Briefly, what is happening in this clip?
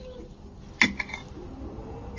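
A knife blade clinking against a ceramic plate while slicing a ball of mozzarella.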